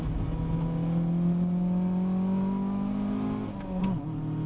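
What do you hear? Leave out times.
Ginetta G40 race car's four-cylinder engine under hard load, heard from inside the cockpit: its note climbs and falls repeatedly through gear changes.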